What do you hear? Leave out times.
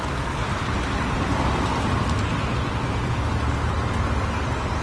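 G-scale model diesel locomotive and freight cars running along garden track.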